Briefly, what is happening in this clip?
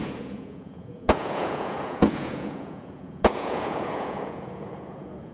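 Mad Ox OX5415 Two Minute Pro Ox Show in a Box, a 500 g consumer firework cake, firing a string of aerial shots.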